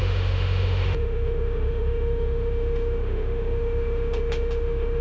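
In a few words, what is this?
boat engine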